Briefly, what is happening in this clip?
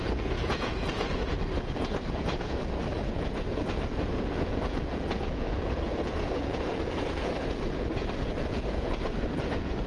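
Freight cars of a long mixed train rolling steadily past at close range: a continuous rumble of steel wheels on rail, with the clickety-clack of wheels over the rail joints.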